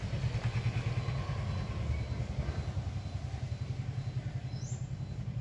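Motorcycle engine idling, a steady low rumble with a fast even pulse. A brief high rising chirp comes about five seconds in.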